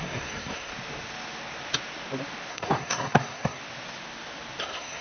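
Scattered clicks and knocks of hand tools and metal parts being handled on a driveshaft clamped in a bench vise, with a cluster of knocks between about two and a half and three and a half seconds in, over a steady background hiss.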